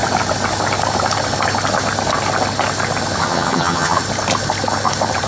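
Tomato and potato curry boiling in a pot, a dense, even crackle of popping bubbles around the fish pieces just added to it.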